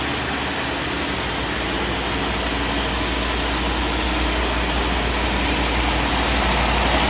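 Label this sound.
car engine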